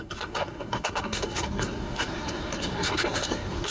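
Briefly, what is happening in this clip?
Clinks, clicks and knocks of hand tools and metal and plastic parts handled while reassembling an engine backpack blower, with the muffler being fitted and the frame moved. They come irregularly.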